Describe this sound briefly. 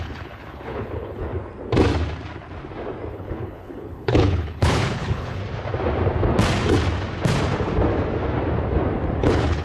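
Aerial firework shells bursting overhead.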